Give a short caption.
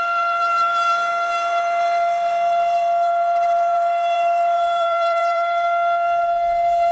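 Federal Signal 2001-130 rotating electromechanical outdoor warning siren sounding a loud, steady single-pitch tone for a scheduled siren test, while its horn slowly turns on the pole.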